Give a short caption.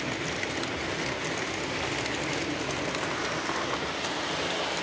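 Lionel O-gauge model train with passenger cars running around the track: a steady noise of metal wheels on the rails and the locomotive's motor.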